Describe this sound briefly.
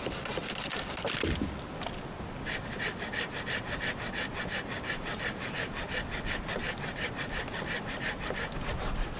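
Hand saw cutting through dead branches with quick back-and-forth strokes, in bouts broken by short pauses.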